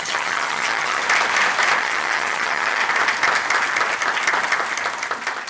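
Audience applauding, many hands clapping together. The clapping starts suddenly and tapers off near the end.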